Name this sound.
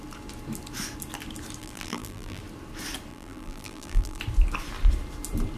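squeaky toy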